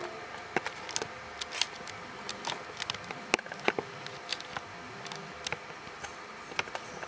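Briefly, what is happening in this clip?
A desktop computer running with a steady fan whir.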